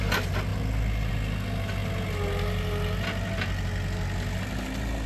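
New Holland skid steer loader's engine running steadily under load, with a wavering whine over it as the forks lower a log onto the sawmill bed. Two short knocks, about half a second in and about three and a half seconds in.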